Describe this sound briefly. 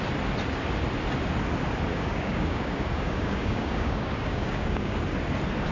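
Steady roar of rushing water from a waterfall, mixed with wind noise on the microphone.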